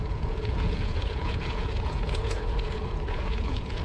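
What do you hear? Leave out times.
Gravel bike riding over gravel: tyres crunching and crackling on loose stones, with frequent small knocks from bumps and wind rumbling on the microphone.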